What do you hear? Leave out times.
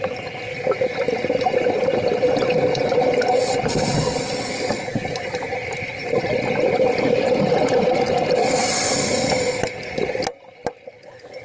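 Scuba diver breathing through a regulator underwater.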